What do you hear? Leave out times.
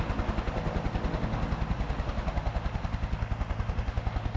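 Bell 205A-1 (Huey) helicopter's two-bladed main rotor beating in a fast, even rhythm over its turbine engine as it comes down into a low hover and sets down, rotor still turning.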